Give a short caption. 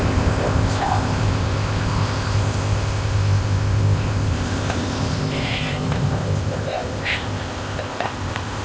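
Car engine and street traffic noise.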